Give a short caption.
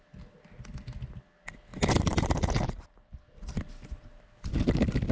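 Small FPV drone carrying a GoPro, flying close around a person: loud bursts of wind buffeting and crackle from its propellers on the onboard microphone, three long ones with scattered smaller ones between, over a faint steady whine.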